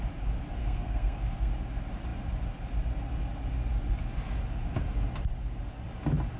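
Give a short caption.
Steady low electrical and fan hum from a desktop computer and its power inverter running, with a few short clicks.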